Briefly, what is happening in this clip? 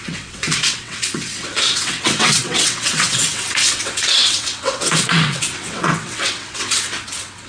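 Gift wrapping paper and gift labels being handled.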